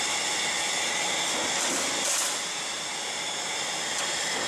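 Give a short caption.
Roll forming machine running: a steady mechanical running noise from its roller stands and drive, with several steady whining tones and occasional sharp clicks and knocks as the steel strip feeds through the rollers.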